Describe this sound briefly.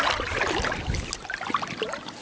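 River water lapping and trickling in uneven bursts.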